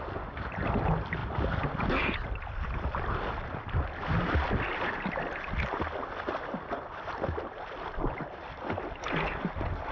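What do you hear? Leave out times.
People swimming: arm strokes splashing and water sloshing and slapping right at the microphone at the surface, in irregular splashes throughout.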